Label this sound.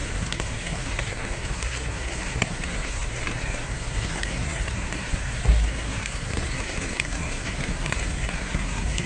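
ambient noise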